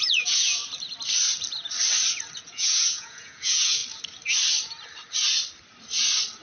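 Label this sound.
broom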